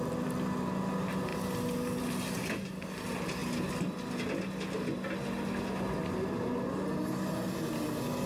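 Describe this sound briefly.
Caterpillar 335 excavator's diesel engine running steadily under working load, with hydraulic whine that rises and falls as the machine works gravel, and a few knocks along the way.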